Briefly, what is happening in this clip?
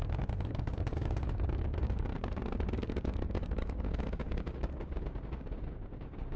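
Space Shuttle launch heard from over 4 miles away: a deep rocket-engine rumble laced with sharp crackles. The crackles are the many small shock waves ('mini-sonic booms') of the supersonic exhaust.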